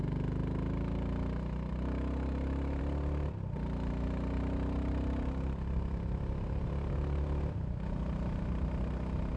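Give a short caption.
BSA Gold Star 650's single-cylinder engine accelerating on the move, its pitch climbing and breaking off at each upshift. It does this in two runs of about three rising climbs each, with a steadier stretch between them.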